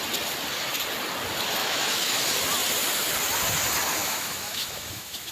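Small surf washing up on a sandy beach, swelling about one and a half seconds in and easing off near the end.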